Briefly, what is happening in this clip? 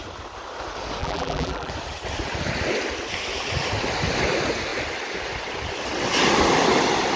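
Small sea waves breaking gently on a sandy beach and washing up the shore.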